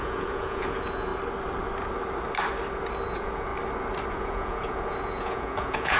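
Cardboard eyeshadow palette being pulled apart by hand, its glued layers tearing with three sharp crackles spread a few seconds apart.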